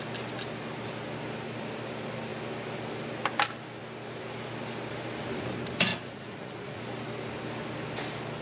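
Steady mechanical hum with no rhythm. Over it come sharp clicks from hands working at the ignition wiring, two close together about three and a half seconds in and a louder one a couple of seconds later.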